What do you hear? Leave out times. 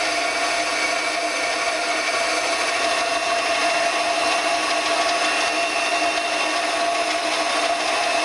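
Small metal lathe running with a steady whine while a boring bar cuts inside the bore of a hydraulic adapter held in the chuck.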